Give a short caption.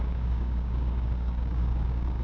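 Steady low hum with a faint thin whine above it, unchanging throughout.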